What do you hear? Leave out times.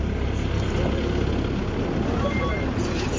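Outdoor field sound: a steady low engine rumble under faint indistinct voices.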